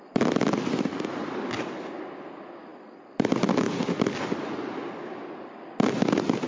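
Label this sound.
fireworks cake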